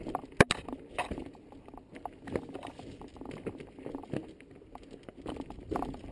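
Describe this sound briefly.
Mountain bike clattering over a rocky trail.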